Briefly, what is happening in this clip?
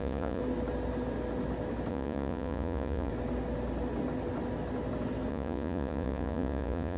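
Steady hum and rush of air from laser tattoo-removal equipment, with its cold-air chiller blowing through a corrugated hose at the skin.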